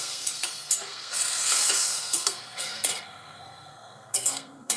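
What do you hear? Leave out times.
Water just poured onto hot oil and browned onions sizzling in a pressure cooker, with a steel spatula stirring and scraping the pan bottom.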